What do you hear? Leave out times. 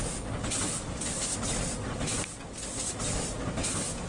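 A 1992 Wohlenberg 44FS50 three-knife book trimmer running in automatic operation, with a steady, rhythmic mechanical clatter of knocks and a high hiss as it clamps, trims and feeds out book blocks.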